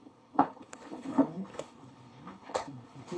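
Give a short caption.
Workbench handling noise.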